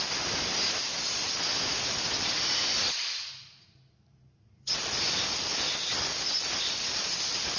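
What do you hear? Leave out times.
Aerosol cleaner sprayed from a can with a straw nozzle onto the crankshaft seal area of a diesel engine, in three long hissing bursts. Before that come scattered light clicks and knocks of tools being handled.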